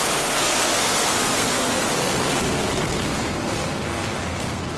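Ballistic missile's rocket motor at liftoff from a railway car and climbing away: a loud, steady rushing noise that starts abruptly just after a short break at the beginning, eases slightly and turns crackly near the end.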